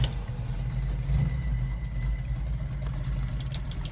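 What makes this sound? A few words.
truck engine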